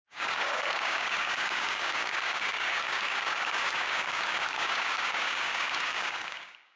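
Audience applause, many hands clapping at once. It comes in abruptly about half a second in, holds steady and fades out near the end.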